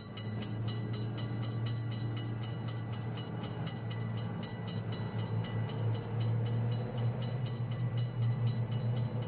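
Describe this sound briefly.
N scale model diesel freight train running.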